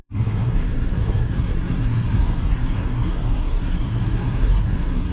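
Tractor engine running steadily under load with the discbine mower working, heard from inside the cab: a constant low drone. The sound cuts out completely for a split second about a third of half a second in, then carries on unchanged.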